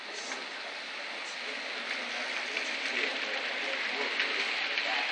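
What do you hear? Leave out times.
HO scale model train running on the layout's track, its wheels rolling and clicking.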